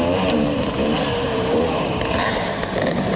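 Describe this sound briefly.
Off-road motorcycle engine revving hard and continuously.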